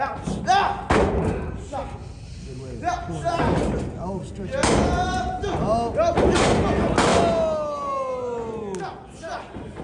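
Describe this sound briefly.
Wrestlers' bodies slamming onto a pro wrestling ring's canvas.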